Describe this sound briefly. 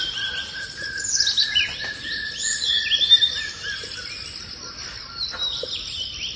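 Forest ambience: many birds chirping and calling over a steady high insect drone.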